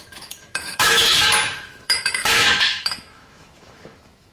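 A few quick clicks from a hydraulic bottle jack's pump handle, with the jack at the top of its travel. About a second in come two loud metallic clatters about a second apart, a loose steel rod falling onto the concrete floor.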